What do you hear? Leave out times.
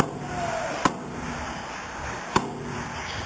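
Squash rally.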